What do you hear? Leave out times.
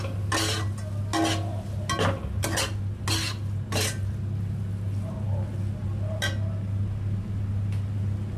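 Flat steel spatula stirring and scraping a thick frying tomato-and-spice masala around a black wok (kadhai), the masala sizzling.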